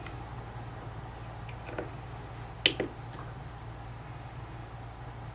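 A few faint plastic clicks from handling a TC1 multi-function component tester as a resistor is clamped into its ZIF test socket and the test is started, the sharpest click about three seconds in. A steady low hum runs underneath.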